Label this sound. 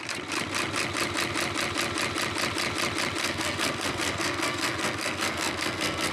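stitching machine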